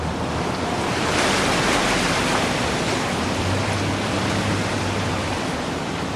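Bellaire three-blade ceiling fan running, a steady rush of air with a faint low motor hum. The rush swells briefly about a second in, then settles back.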